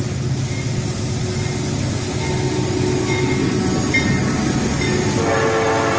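Passing train's engine and wheels making a steady low rumble; about five and a half seconds in, the locomotive's air horn sounds a held chord of several notes.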